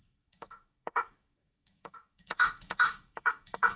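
A series of short, sharp clicks of moves being made in an online blitz chess game: a few spaced clicks, then a quicker run of about eight in the last second and a half, a time scramble with the clock running out.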